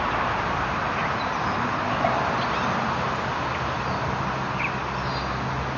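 Steady outdoor background hiss with a few faint, brief bird chirps; a low hum comes in partway through. The feeding dragonfly itself makes no audible sound.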